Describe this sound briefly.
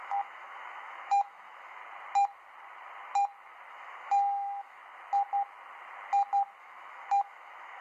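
RWM Moscow time signal on 9996 kHz shortwave, heard through a Degen DE1103 receiver's speaker.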